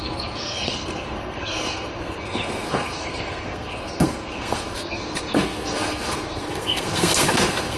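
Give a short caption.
Irregular knocks and clunks, about a dozen of them, as a canvas cover is pulled off a small aluminum fishing boat and gear in the metal hull is shifted and bumped. Faint bird chirps sound behind.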